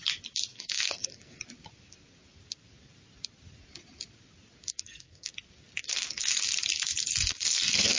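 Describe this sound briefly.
Plastic candy wrapping and a small cellophane bag crinkling and tearing as they are unwrapped and opened by hand.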